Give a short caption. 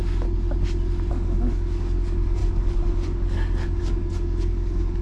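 Steady low rumble of road and engine noise inside a moving car's cabin, with a constant hum over it.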